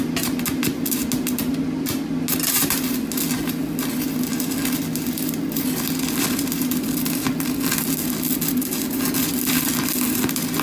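Stick (arc) welding on steel: the electrode's arc crackles and sizzles steadily, with a steady low hum underneath.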